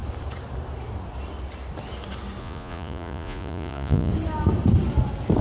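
Hoofbeats of a cantering horse on the sand footing of an indoor riding arena: dull thuds, faint at first and loud from about three and a half seconds in as the horse comes close.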